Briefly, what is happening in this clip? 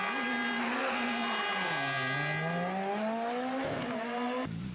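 Rally car engines at hard throttle, revving up and dropping again and again through gear changes.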